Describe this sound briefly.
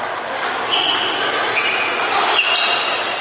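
Busy table tennis hall: ping-pong balls clicking off tables and rackets in nearby games, with distant chatter and a few short high squeaks.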